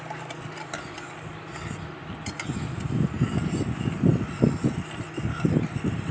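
A steel ladle stirring sugar and water in a stainless-steel saucepan, with a light clink against the pan, over a steady low hum. From about two and a half seconds in, loud irregular low rumbling bursts take over until near the end.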